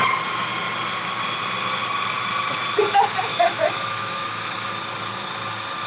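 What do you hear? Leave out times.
Food processor motor running at full speed, chopping chickpeas, herbs and spices into a coarse falafel mix, with a steady whine.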